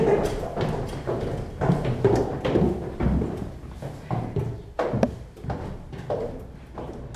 zelena brana, pardubice
climbing up the tower, sound workshop